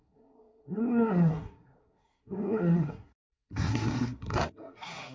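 Lion roaring: two drawn-out roars about a second and a half apart, then a rougher, noisier roar about four seconds in.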